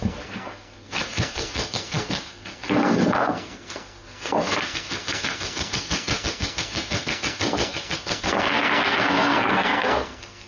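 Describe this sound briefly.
Rice grains and small objects clicking and pattering onto a hard tabletop as a clear plastic bag holding them is shaken, in quick runs of clicks.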